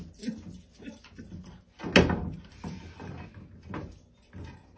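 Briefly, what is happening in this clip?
A wooden board knocking and scraping against the deck boards and the sliding-door frame as a dog tries to carry it through the doorway.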